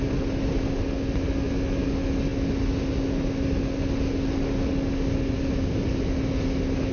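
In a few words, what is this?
motorcycle engine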